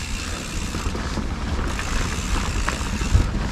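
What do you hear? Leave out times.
Mountain bike rolling fast along a dirt trail.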